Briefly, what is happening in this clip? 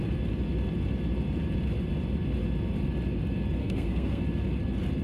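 Cabin noise of a jet airliner during its takeoff roll and lift-off.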